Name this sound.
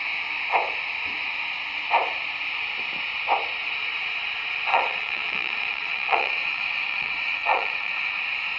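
model locomotive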